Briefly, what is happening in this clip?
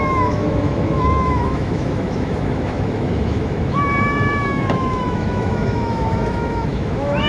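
Domestic cats yowling in drawn-out meows, the sound of two cats in a territorial face-off: two short calls early on.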